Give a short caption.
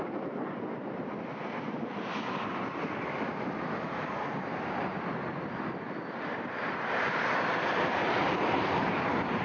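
Departing Boeing 737 MAX 8's CFM LEAP-1B turbofan engines at takeoff power.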